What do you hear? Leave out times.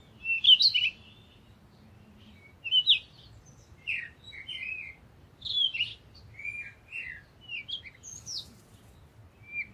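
Songbirds singing.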